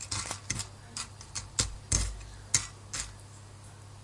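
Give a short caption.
Brazilian Yellow Bourbon coffee beans popping in first crack as they roast in a pan.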